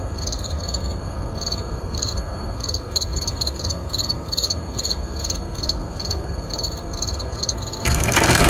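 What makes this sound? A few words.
cricket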